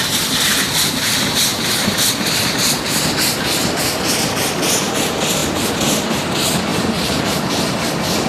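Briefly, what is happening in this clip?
Narrow-gauge forest railway train behind the steam locomotive Amamiya No. 21, rolling along the track with a dense, rapid clatter of wheels on rail.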